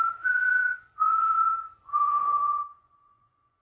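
A person whistling a slow falling phrase of four long held notes, each a little lower than the last, with breath audible around them; the last note fades away about three and a half seconds in.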